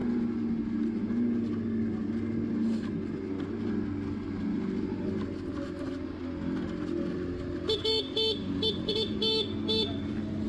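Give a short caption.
Revolt RV400 electric motorcycle being ridden over a rough dirt road, a steady low hum with road and wind noise.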